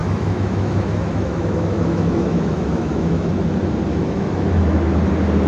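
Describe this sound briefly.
Steady outdoor background rumble and hiss.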